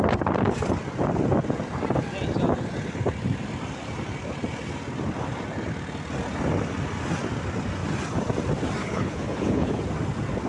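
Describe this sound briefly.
Wind buffeting the microphone over the steady engine and road noise of a moving vehicle.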